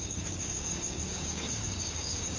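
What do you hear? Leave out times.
Night insects, crickets, chirping steadily in a fast, even pulse, with other insects chirping on and off over a low rumble.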